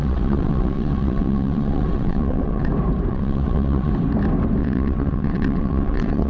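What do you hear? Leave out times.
Loud, steady wind rush on the microphone of a bike-mounted action camera at racing speed, with frequent small clicks and rattles.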